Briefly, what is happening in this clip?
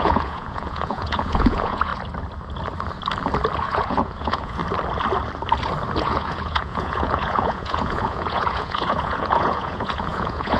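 Water splashing and lapping against the hull of a kayak being paddled across open water.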